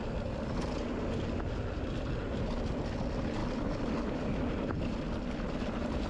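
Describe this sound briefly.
Steady wind rushing over the camera microphone together with mountain bike tyres rolling over a dirt-and-gravel trail, an unbroken loud rumble with no letup.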